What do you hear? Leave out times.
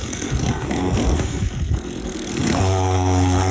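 Gas chainsaw running with a rough, uneven low rumble.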